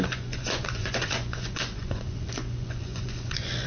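Tarot cards being handled: a handful of short, sharp card snaps in the first two seconds and one faint one later, over a low steady room hum.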